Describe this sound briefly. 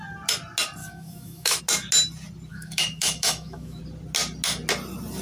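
Irregular hammer blows on steel, struck singly and in quick clusters, driving a bearing out of a gearbox case.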